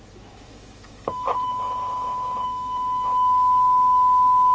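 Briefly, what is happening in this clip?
Steady 1 kHz test tone: the signal generator's modulation received by a Rotel RVC240 FM CB radio during receiver alignment.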